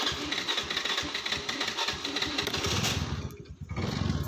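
Honda scooter's small single-cylinder four-stroke engine running: a hissier, higher sound for about three seconds, then a lower, steady pulsing idle.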